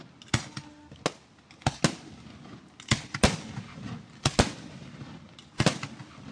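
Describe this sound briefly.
Professional 1.3G fireworks display firing.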